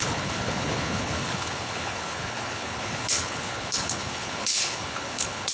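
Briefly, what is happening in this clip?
Campfire of dry dead wood crackling and popping: irregular sharp snaps, a few much louder than the rest, over a steady hiss.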